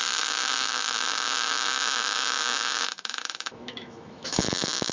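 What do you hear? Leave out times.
Wire-feed welder arc sizzling as two weld beads are laid on a steel hitch bracket.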